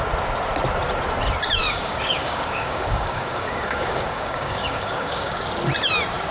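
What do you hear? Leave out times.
Wild turkeys calling faintly.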